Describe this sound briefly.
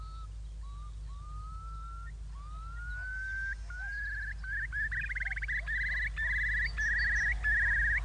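A wild bird calling in two long bouts, each starting with separate rising whistles that quicken into a run of rapid repeated notes, with a shorter run between them. A steady low hum runs underneath.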